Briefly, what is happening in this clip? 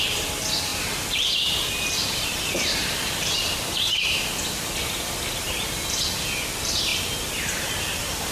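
Small birds chirping.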